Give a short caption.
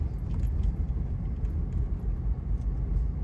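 A car driving: a steady low road and engine rumble.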